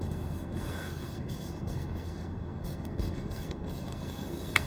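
Fingers pressing and rubbing along the plastic screen bezel of an HP ProBook 640 G2 laptop, with one sharp snap near the end as a bezel clip seats into place.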